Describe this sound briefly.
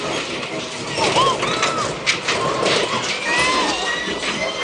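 Steady clattering with many short, high-pitched squeals scattered through it, like rail wheels running and squealing, heard as part of a film soundtrack.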